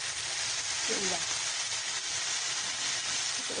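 Chicken, carrot and celery sizzling steadily in a hot wok as they are stir-fried.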